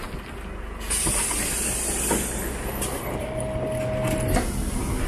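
City bus idling at the stop with a steady low engine rumble; about a second in a hiss of compressed air starts abruptly and carries on. Later a single steady tone sounds for just over a second.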